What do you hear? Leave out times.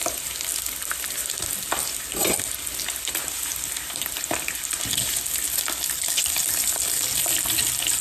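Bacon sizzling in a cast-iron skillet, a steady hiss, with scattered clicks and scrapes of a fork turning the strips against the pan.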